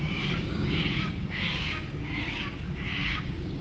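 A bird calling five times in an even series, about one short call every 0.7 seconds, over a steady low rumble.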